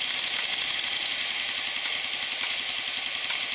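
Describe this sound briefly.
Machine guns firing in long, near-continuous automatic bursts, very loud, the shots running together into a rapid rattle.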